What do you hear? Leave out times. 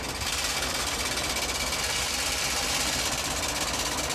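Tractor diesel engine running with a steady knocking clatter while the tractor rolls on a flat, torn rear tyre.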